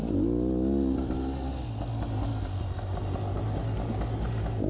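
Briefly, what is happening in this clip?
Dirt bike engine revving up and down with the throttle while riding single-track trail.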